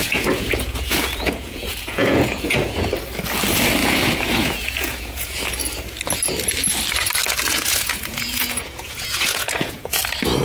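Handling noise from plastic feed tubs: scattered knocks, scrapes and clicks, with a stretch of rustling about three and a half seconds in as dry feed is moved.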